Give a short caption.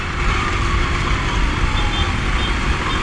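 Siren wailing.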